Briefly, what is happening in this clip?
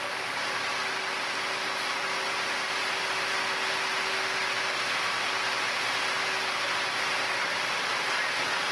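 Fire engines running steadily: a constant engine hum over a dense rushing noise.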